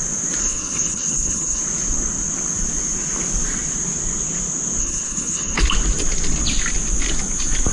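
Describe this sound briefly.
Insects shrilling in a steady high-pitched drone.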